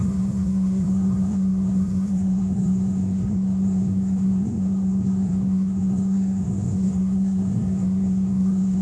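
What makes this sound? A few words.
outboard motor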